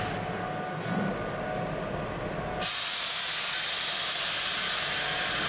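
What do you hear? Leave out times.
Stationary tram motorcar 73 running.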